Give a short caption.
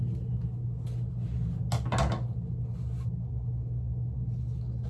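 Small clicks and knocks of objects being handled.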